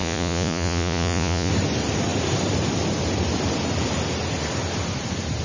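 Sea surf breaking and washing up a sandy beach, a loud, steady rush, with wind buffeting the microphone.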